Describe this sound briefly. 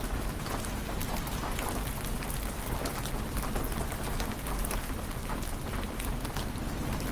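Hard spring rain falling steadily: a dense hiss of rain with many sharp individual drop strikes close by, over a steady low rumble.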